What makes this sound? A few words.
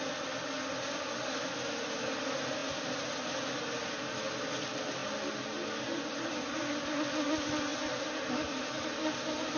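bees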